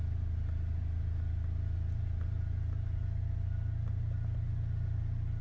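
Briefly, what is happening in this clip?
Side-by-side UTV engine running at a steady speed while driving, a constant low drone with a faint steady whine above it.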